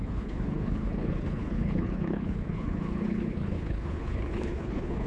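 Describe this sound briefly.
Wind buffeting an action camera's microphone during a bicycle ride: a steady low rumble mixed with road noise.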